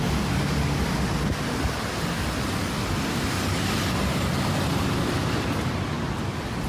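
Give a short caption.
Street traffic noise: a steady hiss of road noise, with passing vehicles swelling up and fading away a couple of times.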